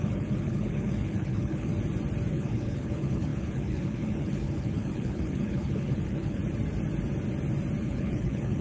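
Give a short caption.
Steady roar of a Boeing 787's engines and airflow, heard inside the cabin at a window seat beside the engine as it climbs after takeoff. Faint engine whine tones sit over it and drift slowly lower in pitch.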